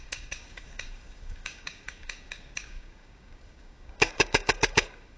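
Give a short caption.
Paintball markers firing in the woods: scattered pops.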